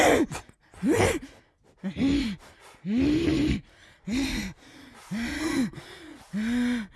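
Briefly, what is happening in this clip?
A person groaning and gasping in distress: a rapid run of loud cries that starts suddenly out of silence.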